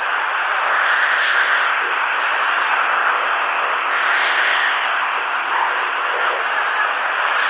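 Steady, even rushing noise of the outdoors, with no clear single source.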